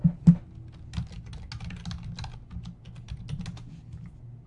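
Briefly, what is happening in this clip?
Computer keyboard typing in short bursts of clicks, with sharper knocks from hard plastic card cases being handled on the desk.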